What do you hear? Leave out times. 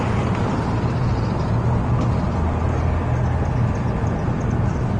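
A car passing close by on the street.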